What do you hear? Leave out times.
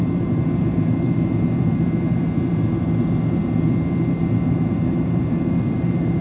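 Cabin noise of a Boeing 767-400(ER) climbing after takeoff, heard from inside next to the wing: the turbofan engines and airflow make one steady, unchanging drone with a strong low hum and a few faint steady higher tones.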